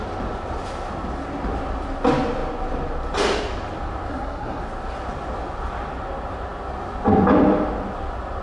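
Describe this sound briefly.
Scattered knocks and clunks of brewing containers and equipment being handled, about seven in all.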